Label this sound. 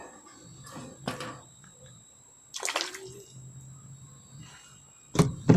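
water splash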